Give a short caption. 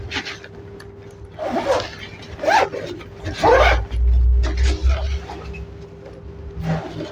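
A backpack zipper being pulled open by hand in a series of short strokes, the slider rasping along the teeth and running smoothly, with the nylon fabric rustling as it is handled.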